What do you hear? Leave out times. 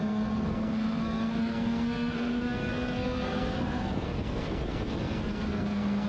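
Mini stock race car's four-cylinder engine under full throttle, heard from the car's roof.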